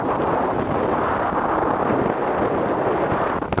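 Steady rush of airflow buffeting the microphone of a camera on a paraglider in flight. A voice says a word near the end.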